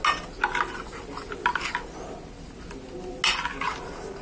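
Metal spoon stirring a thin batter in a ceramic bowl, clinking against the bowl's side: two sharp clinks, one just after the start and a louder one about three and a half seconds in, with a few faint ticks between.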